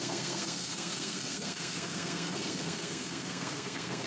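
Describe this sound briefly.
Kitchen handling sounds: a stainless steel pot, its glass lid and utensils clattering on a ceramic hob, with three louder clanks.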